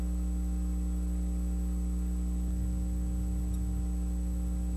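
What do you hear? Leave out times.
Steady electrical hum, low and unchanging, with a faint high whine above it and no other sound.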